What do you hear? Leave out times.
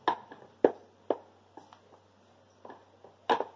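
Wooden spoon stirring a thick mango-yogurt mixture in a glass bowl, knocking against the glass in irregular sharp clicks, a few of them louder.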